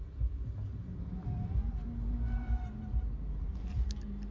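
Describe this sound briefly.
A loud, uneven low rumble, with a few faint clicks and taps.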